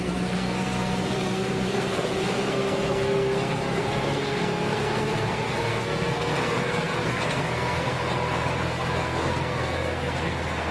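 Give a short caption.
Jeep engine and road noise heard from inside the cab while driving. The engine note rises and falls steadily.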